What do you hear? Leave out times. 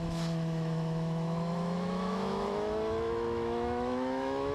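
Suzuki GSX-R1000 K5's inline-four engine pulling hard on track, heard from the bike with steady wind rush.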